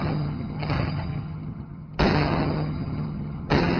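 Aerial firework shells bursting overhead: four loud booms, spaced roughly a second to a second and a half apart, each trailing off in a rumbling echo.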